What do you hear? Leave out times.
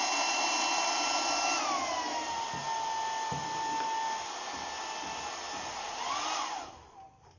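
Handheld hair dryer blowing, a steady whine over rushing air.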